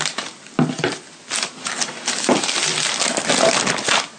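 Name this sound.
plastic bag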